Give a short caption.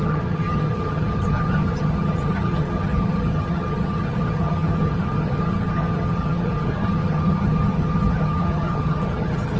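Airliner's engines at taxi power heard from inside the cabin: a steady drone with a low hum and a fainter higher whine over rumble, holding level with no power-up.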